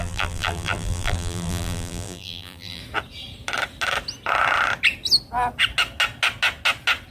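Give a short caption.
Javan myna singing vigorously: long runs of rapid, harsh chattering notes mixed with squawks and whistled glides, broken by a few short pauses.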